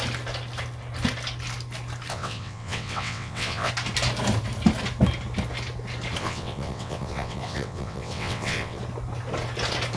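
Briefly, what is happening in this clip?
Two dogs eating from their bowls, slopping around: irregular small clicks and smacks over a steady low hum.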